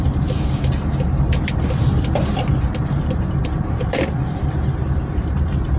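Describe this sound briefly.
Car engine and road noise heard from inside the car while driving.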